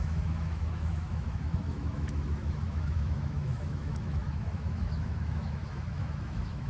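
Airliner on final approach, heard from a distance as a steady low rumble.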